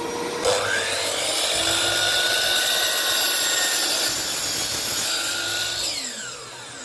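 Dewalt drop saw starting up about a second in, its blade cutting down through a timber board, then the motor released and winding down in a falling whine near the end. A vacuum cleaner runs steadily underneath for dust extraction.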